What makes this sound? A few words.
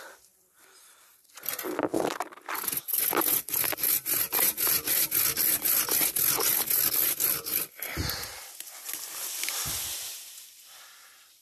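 hand saw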